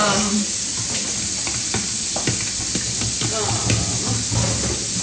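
Fork beating eggs in a plastic bowl: quick, irregular clicks and scrapes of the tines against the bowl.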